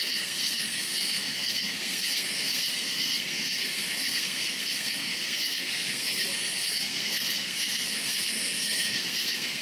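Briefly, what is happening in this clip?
A chorus of crickets chirping on a summer night, a dense run of fast, even pulses.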